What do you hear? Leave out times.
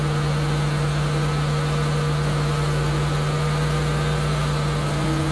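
Wood-Mizer LX150 portable band sawmill running: its gasoline engine and band blade give a loud, steady hum as the saw head is worked along the log.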